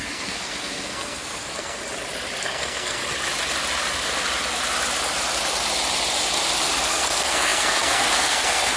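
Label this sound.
water cascade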